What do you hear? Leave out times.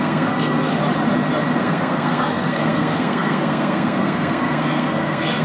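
Cabin noise of a Montreal Metro Azur rubber-tyred train running through a tunnel.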